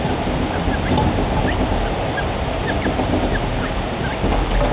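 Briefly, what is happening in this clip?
Two-week-old partridge chicks giving scattered short high peeps, with a few light ticks.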